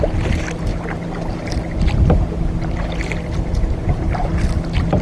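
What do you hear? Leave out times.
Kayak paddle strokes: the blades dipping, splashing and dripping water in an uneven rhythm, with a few sharper clicks, over a steady low hum and rumble.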